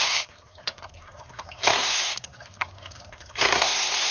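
A ratchet and 10 mm socket loosening the water pump pulley bolts on a Ford 5.4 V8, in three short bursts of rapid ratcheting about two seconds apart.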